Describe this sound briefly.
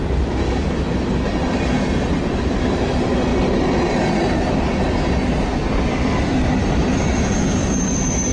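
Freight train's hopper cars rolling past, a steady rumble of steel wheels on rail clicking over the joints.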